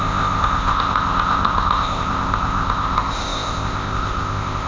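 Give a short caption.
Steady low electrical hum with a constant hiss, the background noise of the recording setup.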